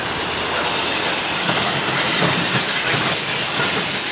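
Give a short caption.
Steam locomotive GWR pannier tank No. 1369 drifting into the platform, its steam hissing loudly.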